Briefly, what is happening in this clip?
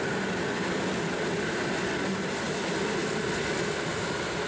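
ED9MK electric multiple unit pulling out of a station and accelerating away: a steady rumble and clatter of wheels on the rails, with a faint whine from the traction motors rising in pitch as it gathers speed.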